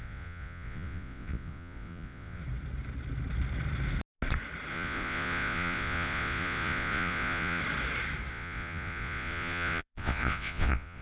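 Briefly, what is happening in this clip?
Airflow buffeting the camera microphone in paraglider flight: a steady low wind rumble with no voice.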